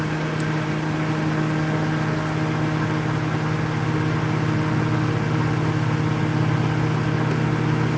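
Steady low machine hum with faint steady tones above it, a faint tick about half a second in and a short click near the end.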